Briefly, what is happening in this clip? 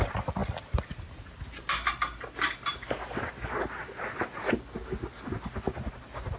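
Rustling and clattering of objects being handled close to the microphone, a string of small clicks and scrapes.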